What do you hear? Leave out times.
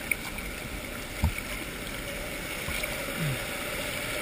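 Kayak being paddled through calm water: quiet paddle strokes and water lapping at the hull.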